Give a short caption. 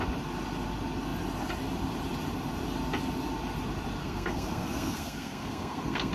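JCB backhoe loader's diesel engine running steadily as it digs and swings soil into a tipper truck, with a few sharp knocks.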